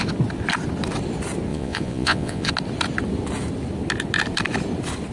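Plastic toy train parts being handled and screwed together, giving scattered small clicks and knocks, with one louder click about half a second in and a quick run of clicks near the end.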